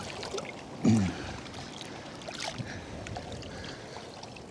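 Lake water lapping and sloshing in small waves around a man wading in the shallows with a large carp held in the water. A brief grunt from him about a second in.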